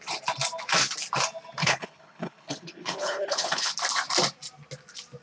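Irregular crinkling and ripping of foil card-pack wrappers and cardboard as a box of hockey cards is opened by hand: a quick uneven run of sharp rustles and tears.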